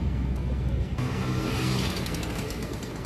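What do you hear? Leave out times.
City street traffic.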